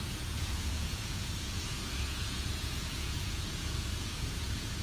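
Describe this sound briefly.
Steam-hauled heritage train running along the line, heard from a carriage window: a steady rumble of wheels on rails.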